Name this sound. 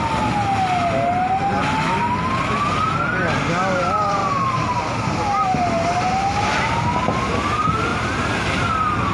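siren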